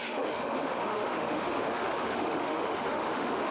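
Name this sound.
passenger train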